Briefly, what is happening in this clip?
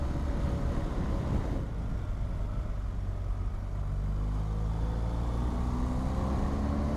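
BMW R1250GS boxer-twin engine running under way, heard with heavy wind rush over the microphone.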